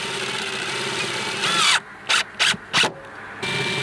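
Cordless impact driver running for about two seconds as it drives a screw through the PVC half-pipe into the wooden end cap, then winding down. Three sharp knocks follow, and the driver starts again near the end on the next screw.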